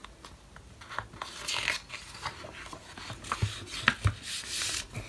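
A page of a hardback picture book being turned and smoothed flat by hand: paper rustling, with a few light taps and clicks in the middle.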